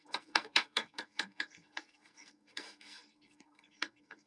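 Kitchen knife sawing down through a stack of thin flatbreads spread with meat topping: a quick run of scraping strokes, about five a second, then a longer rasp and a sharp click near the end.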